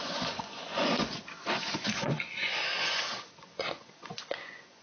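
Handling noise from a phone camera being pushed around in a cramped spot behind furniture: rustling and scraping, then a few separate sharp clicks and knocks in the second half.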